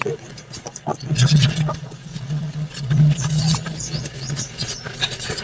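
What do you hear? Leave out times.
Small clicks and scrapes of spoons and hands on plates and dishes as people eat at a plastic table, irregular and quiet.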